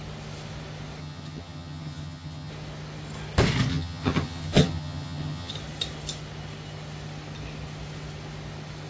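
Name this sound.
handling noise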